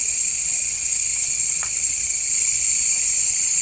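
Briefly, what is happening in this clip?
Insect chorus.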